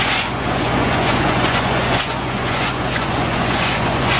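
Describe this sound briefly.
Fire engine's diesel running steadily at the pump, a low drone, under a constant rushing hiss of water streams and scattered cracks and pops from the fully involved wood-frame house burning.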